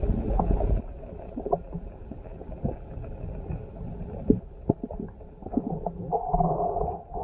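Underwater sound through a waterproof camera in a river: a muffled low rumble of moving water with scattered sharp ticks and knocks. A muffled tone rises near the end.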